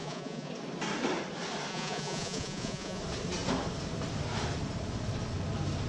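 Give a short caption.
Steady rumbling noise with a few short knocks and clinks while sugar syrup is poured from a metal ladle into a wooden candy mould.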